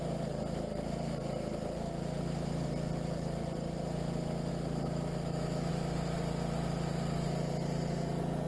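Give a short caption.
Barreto tracked stump grinder's V-twin gasoline engine running steadily at high speed while its cutter wheel grinds into a tree stump.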